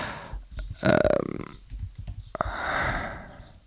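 A man breathing close to a microphone: a soft murmured 'um' about a second in, then a soft click and a breathy, sigh-like exhale lasting nearly a second.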